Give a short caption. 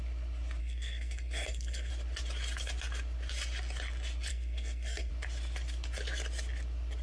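Sheet of paper rustling and crinkling as it is handled and its folds are worked by hand.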